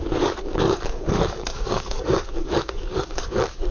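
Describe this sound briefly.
Close-miked biting and chewing of a green crumb-coated sponge cake, a dense, continuous run of crunchy crackles and wet mouth clicks.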